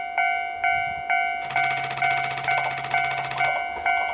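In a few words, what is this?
level crossing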